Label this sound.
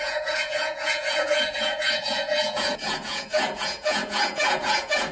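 hand file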